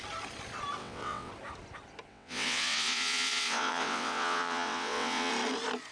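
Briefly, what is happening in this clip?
Saw cutting PVC pipe in several bursts of strokes, the last one a long run of quick, even strokes.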